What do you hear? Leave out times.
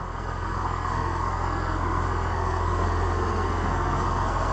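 Oliver 1855 tractor's six-cylinder engine running, first at a steady idle.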